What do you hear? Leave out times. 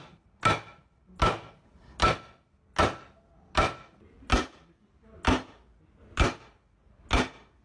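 Hammer blows on a timber beam, driving a Japanese-style interlocking wood joint together.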